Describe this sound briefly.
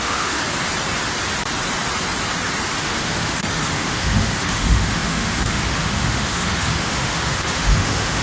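Heavy rain and fast-flowing floodwater making a steady, even hiss.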